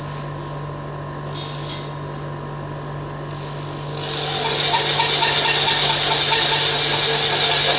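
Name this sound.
electric drill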